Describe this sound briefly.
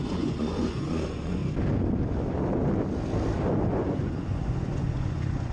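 Small dirt bike engines running and revving as the bikes ride off.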